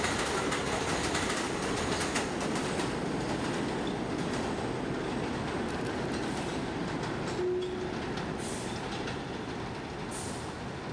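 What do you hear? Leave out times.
R188 subway train on the 7 express passing through an elevated station at speed without stopping.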